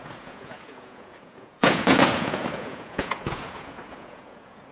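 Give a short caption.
Aerial firework shells bursting.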